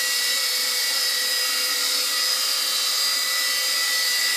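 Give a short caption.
Mini MJX F-Series RC helicopter's small electric motors and rotors running in a steady high-pitched whine as it hovers.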